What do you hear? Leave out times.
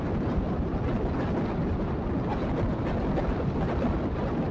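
Steady wind rush on the microphone and low road rumble from a riding motorcycle, with no break or change.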